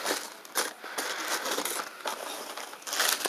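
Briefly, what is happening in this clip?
Tissue paper rustling and crinkling as it is folded back in a cardboard box.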